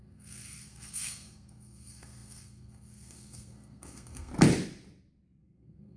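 A judo throw landing on tatami mats: one loud thud of the bodies hitting the mat, with the breakfall slap, about four seconds in. Before it, judogi jackets and bare feet make a soft scuffle on the mat.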